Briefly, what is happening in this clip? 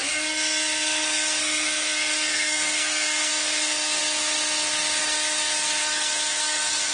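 A DeWalt cordless drill, set to its slowest speed, runs steadily as its 500-grit sanding disc is pressed against a plastic headlight lens, sanding off the cloudy clear coat.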